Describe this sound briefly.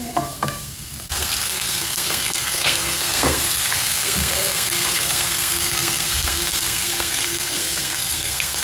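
Chopped peppers and onion sizzling as they fry in oil in a nonstick frying pan.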